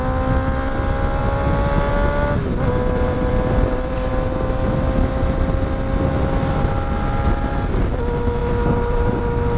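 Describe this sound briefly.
Kawasaki ZX-6R inline-four sport-bike engine pulling at highway speed, heard from the rider's seat. Its note climbs slowly.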